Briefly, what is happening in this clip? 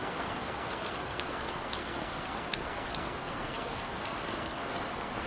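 Steady rain pattering, with many small drop ticks scattered through an even hiss.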